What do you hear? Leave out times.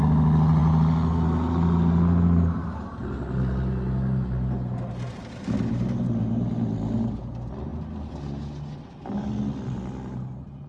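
Diesel engine of a long-nose Kenworth tractor hauling a loaded gravel dump trailer, pulling away under load.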